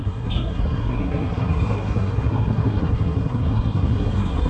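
Royal Enfield Classic 350's single-cylinder engine thumping steadily at low speed in city traffic, with a vehicle horn sounding briefly right at the start.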